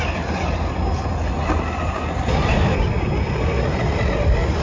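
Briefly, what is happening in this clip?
Traxxas TRX-4 Defender RC crawler's brushed electric motor and geared drivetrain whirring as it drives over dirt and gravel, with a faint high whine from the motor and a steady low rumble underneath.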